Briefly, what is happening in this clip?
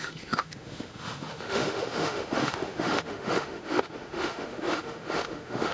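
Close-miked biting and chewing of powdery frozen ice coated in matcha powder: a dense, irregular run of crisp crunches.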